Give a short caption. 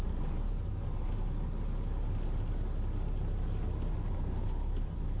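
Cummins diesel engine of a Kenworth truck idling steadily, heard from inside the cab.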